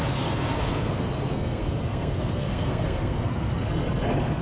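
Steady street traffic noise, with a heavy low wind rumble on the microphone.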